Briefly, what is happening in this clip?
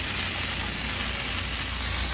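Beef pieces sizzling steadily on a hot volcanic stone slab on a charcoal kettle grill, with tequila poured over them flambéing and burning off.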